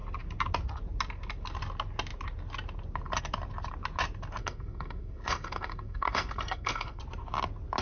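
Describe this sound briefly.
Small sharp clicks and taps of a die-cast toy ambulance van being handled, its side and rear doors clicking open and shut on their hinges, coming irregularly.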